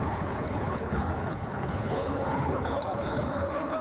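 Basketball bouncing on a wooden sports-hall floor during play, with players and spectators calling out.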